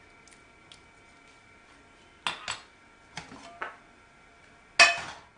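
Metal kitchen utensils and cookware clinking and clanking, as a steel potato masher is put down against a glass pan lid. A few sharp knocks come between two and three and a half seconds in, and one louder clank with a brief ring comes about four and a half seconds in.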